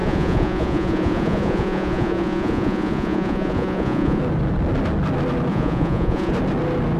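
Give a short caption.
V8 supercar engine heard from inside the cockpit at race pace, loud throughout. Its note climbs under acceleration and drops back sharply again and again as the driver changes gear and lifts for corners, over a constant rush of road and wind noise.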